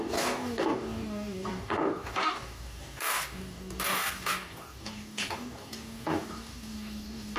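Heavy meat cleaver chopping mutton on a wooden butcher's block: about a dozen sharp, irregular chops, some close together and some a second or more apart.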